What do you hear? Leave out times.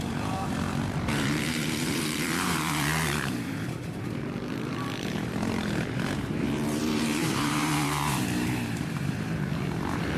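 Motocross dirt bikes racing round the track, their engines revving up and down through the gears as riders pass one after another.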